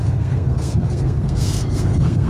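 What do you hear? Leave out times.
Dacia Sandero Stepway heard from inside the cabin while driving slowly on a snowy track: a steady low engine and tyre drone, with scattered sharp knocks and rattles from the car over the uneven ground.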